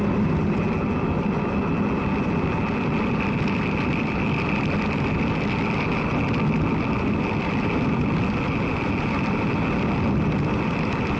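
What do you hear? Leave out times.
Steady wind and road noise rushing over a bike-mounted camera's microphone while riding a road bike along an asphalt road.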